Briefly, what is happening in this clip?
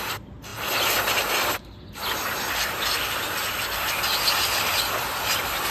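Aerosol cleaner hissing from a can through a straw nozzle as it is sprayed onto the coil of wires of a Singer 301 sewing machine motor. It sprays in long bursts with three brief pauses. The cleaner is washing carbon and grime off the windings.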